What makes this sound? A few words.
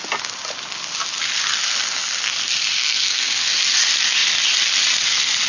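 frying food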